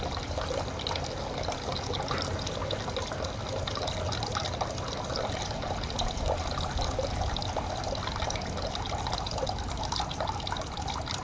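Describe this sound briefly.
Running water trickling steadily, with many small splashing drips.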